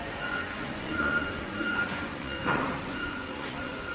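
Wheel loader's diesel engine running, with its backup alarm beeping about every two-thirds of a second; a short clank about two and a half seconds in.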